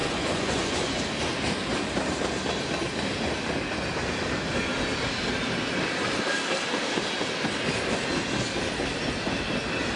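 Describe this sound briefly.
Freight cars of a passing train rolling by close at hand: a steady rumble and clatter of steel wheels over the rail joints.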